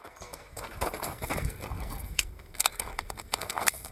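Hurried footsteps on gravel with scattered sharp clicks and knocks from handling a pistol, between bursts of gunfire.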